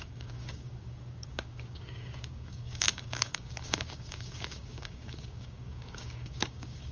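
Plastic photocard packaging crinkling as it is handled, with a few sharp crackles, the loudest about three seconds in.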